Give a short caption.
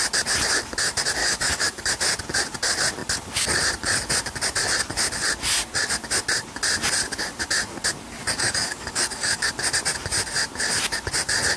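Sharpened wooden graphite pencil writing by hand on lined paper: a quick run of short, scratchy strokes with brief gaps between letters.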